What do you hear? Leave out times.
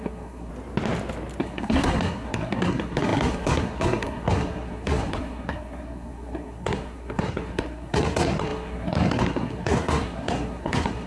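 Fireworks display.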